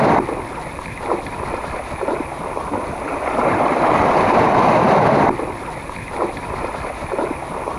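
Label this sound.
sea waves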